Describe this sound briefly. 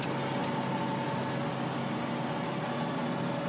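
Fire engine running steadily close by, a steady low drone.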